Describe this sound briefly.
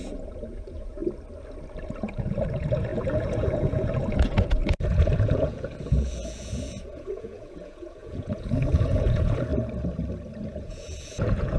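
Scuba diver breathing through a regulator underwater.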